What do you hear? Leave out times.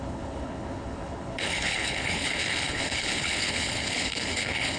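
Flux-core MIG welding arc crackling and sputtering on galvanized steel tube.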